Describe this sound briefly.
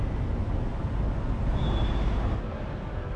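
Steady rumble of road traffic on a busy multi-lane city street, cars passing below, with a few short high-pitched tones.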